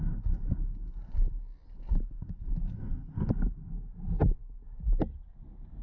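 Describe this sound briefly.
Footsteps on rocky ground.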